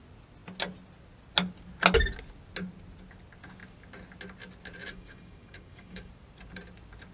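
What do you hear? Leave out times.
Metal hand tools clicking and clinking as a screwdriver works at a gas water heater's control valve: irregular sharp clicks and taps.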